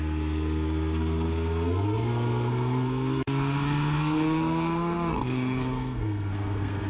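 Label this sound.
car exhaust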